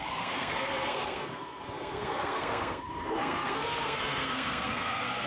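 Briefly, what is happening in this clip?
1/10-scale RC Jagdpanther model tank driving through deep snow.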